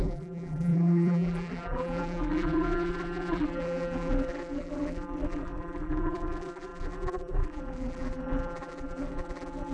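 2007 Nissan 350Z's 3.5-litre VQ35HR V6 accelerating hard from a launch, the engine note rising steeply then dropping at two upshifts about three and a half and seven and a half seconds in, climbing again after each. Wind rushes past steadily underneath.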